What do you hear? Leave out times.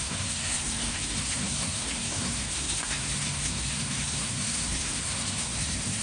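Heavy rain falling steadily onto open water and grass: an even, continuous hiss with scattered drop ticks.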